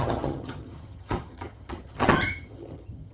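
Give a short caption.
A door in a small room being opened.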